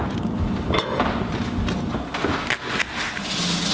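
Kitchen clatter: a handful of sharp, irregular knocks of cookware and utensils as butter goes into a stainless steel saucepan on a gas stove.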